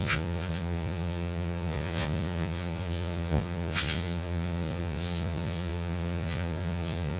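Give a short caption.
Scattered light clicks and taps from Barbary doves moving about in a wire cage and straw nest, over a steady low hum.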